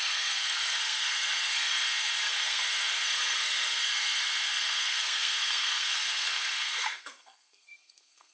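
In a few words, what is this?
lathe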